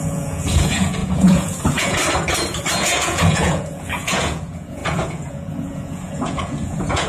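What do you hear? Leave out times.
Caterpillar 320D hydraulic excavator working: its diesel engine runs steadily under load while the steel bucket knocks and scrapes among broken concrete slabs, giving irregular clanks and grinding clatter.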